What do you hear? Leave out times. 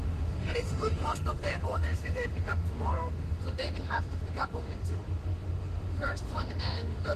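Steady low engine and road drone inside a moving box truck's cab at highway speed, with a person's voice talking on and off over it.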